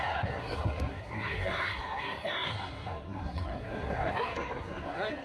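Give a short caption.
Basketball dribbling on a hardwood gym floor during a game, with voices of players and spectators echoing in the gym.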